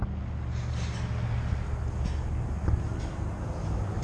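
A steady low mechanical hum under faint background noise, with a single light click about three seconds in.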